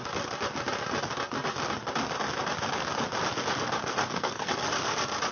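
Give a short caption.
A long string of firecrackers going off on a road: small bangs packed into a dense, unbroken crackle.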